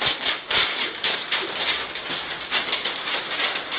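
Sheets of paper rustling and feet shuffling as a group moves about, a stream of small irregular crackles and scuffs.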